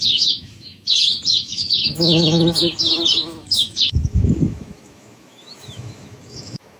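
Small birds chirping with short, quick notes, and a bumblebee buzzing for about a second at a lemon blossom, about one and a half seconds in. A soft low thump follows a little after halfway, then only a few faint chirps.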